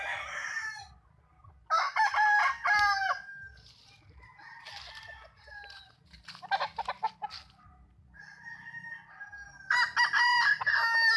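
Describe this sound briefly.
Several gamefowl roosters crowing in turn.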